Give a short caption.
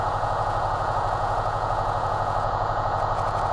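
Carburetted piston engine of a small single-engine aircraft running steadily at idle on the ground, a constant drone heard from inside the cockpit.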